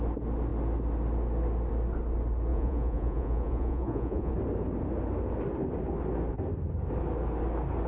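Running noise of a Shizuoka Railway 1000 series resistance-control electric train, heard from inside the car: a steady, loud rumble of the wheels on the rails and the car's running gear.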